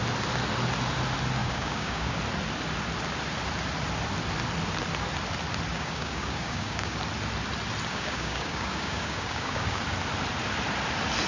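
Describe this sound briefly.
Steady rain falling on a city street.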